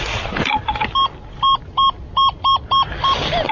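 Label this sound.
metal detector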